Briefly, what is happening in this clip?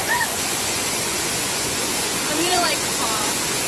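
Small mountain creek rushing over rocks in a steady whitewater cascade.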